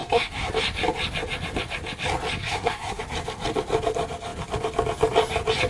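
Hand-forged steel chisel in a Sharp Skate honing guide rubbed back and forth on a wet sharpening waterstone: faint, quick rasping strokes, several a second, raising a burr on the edge.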